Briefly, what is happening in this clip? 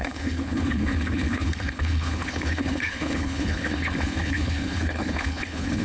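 Mountain bike riding fast down a dirt singletrack: steady wind rumble over a bike-mounted action-camera microphone, with the tyre rolling and the bike rattling over bumps in many short knocks.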